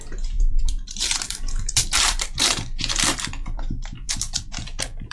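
Trading cards and their packaging being handled at close range: a run of irregular crinkling and crackling, densest in the middle, stopping near the end.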